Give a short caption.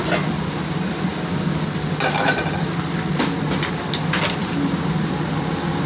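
Food frying with a steady sizzle, with a few short clinks of kitchenware.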